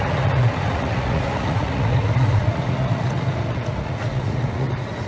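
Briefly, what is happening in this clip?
Rollover truck wash's rotating brushes scrubbing a box truck under water spray: a steady hiss with a faint steady whine.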